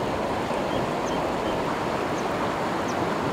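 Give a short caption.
Shallow, stony stream running: a steady rush of flowing water.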